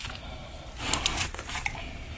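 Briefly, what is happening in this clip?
Dog eating kibble from a metal bowl.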